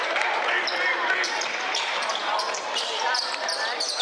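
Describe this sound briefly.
A basketball bouncing on a hardwood court amid calling voices of players and spectators, all echoing in a large indoor hall.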